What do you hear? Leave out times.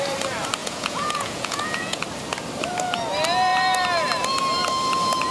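People cheering and whooping in long drawn-out calls, several voices overlapping, over a steady wash of surf and wind.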